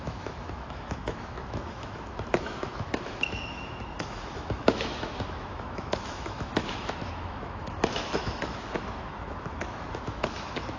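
A football being juggled, kicked up again and again off the feet and legs: irregular short thuds, a few a second, with one harder touch about four and a half seconds in.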